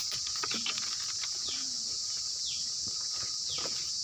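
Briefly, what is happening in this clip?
Steady high-pitched chorus of insects.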